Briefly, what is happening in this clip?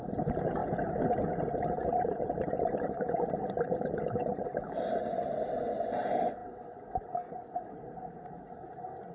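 A scuba diver breathing through a regulator underwater.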